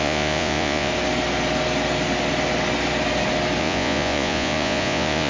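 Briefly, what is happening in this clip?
Large vertical band sawmill running steadily while a log on its carriage is sawn into lumber: a constant machine noise with a steady hum and a high hiss.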